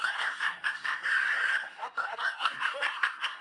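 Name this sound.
laughter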